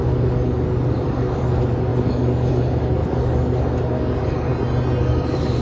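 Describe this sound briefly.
A train of stainless-steel passenger coaches alongside the platform, with a steady low mechanical drone from the train's diesel engine or generator and a few faint light ticks.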